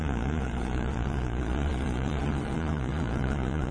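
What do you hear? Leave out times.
Engine of a wheeled mobile crane running steadily as it lifts and carries a motorboat in its slings.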